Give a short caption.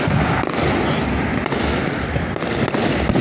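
Fireworks display.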